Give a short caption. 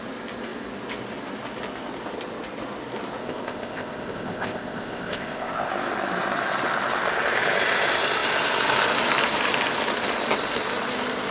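OO gauge model trains running on the layout's track. Their wheels click over rail joints above a steady low motor hum.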